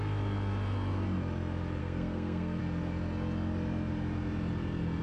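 Can-Am ATV engine running loud and steady with its throttle stuck wide open, a fault left after the quad was swamped in water.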